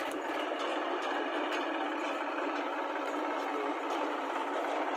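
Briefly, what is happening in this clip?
Diesel engines of a Massey Ferguson 7250 DI tractor and a JCB backhoe loader running steadily with a clattering note as the tractor manoeuvres its trailer. A few short knocks come through.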